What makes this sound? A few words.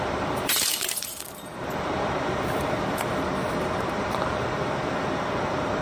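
glass bottle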